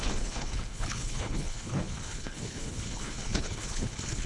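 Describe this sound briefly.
Mountain bike descending a steep, rough trail at speed: wind buffeting the microphone over the rolling of tyres on dirt, with the bike clattering and knocking over roots and rocks.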